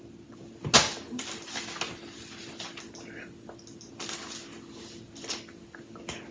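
Hands rustling and tapping against each other and clothing during signing: soft scattered rustles with one sharp slap about a second in.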